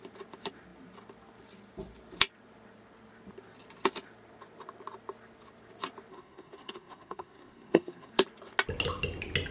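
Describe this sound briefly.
Knife cutting through a frozen potato-and-cheese slab on a wooden board: scattered sharp taps and clicks of the blade.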